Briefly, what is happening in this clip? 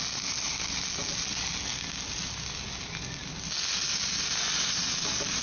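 Elk steak sizzling as it sears in a hot frying pan, the sizzle swelling loud several times.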